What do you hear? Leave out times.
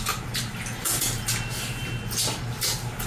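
Wet mouth noises of two people eating spicy duck curry and rice by hand: chewing, lip-smacks and sucking meat off duck bones, heard as many short sharp clicks, over a steady low hum.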